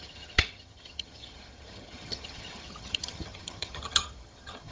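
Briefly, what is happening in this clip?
Small metal clicks, scrapes and rattles of a Tokarev SVT-40 rifle's bolt cover being slid forward and lifted off, and its rear recoil springs and guides being eased back and pulled out by hand. They come in irregular clusters with quieter pauses between.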